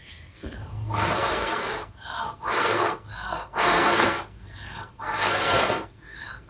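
A person blowing short, hard puffs of breath onto wet acrylic paint on a canvas, about one blow a second after a brief quiet start, spreading the paint into blooms and cells.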